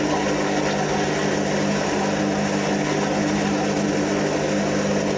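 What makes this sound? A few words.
washing machine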